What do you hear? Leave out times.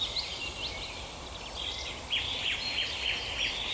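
Songbirds singing.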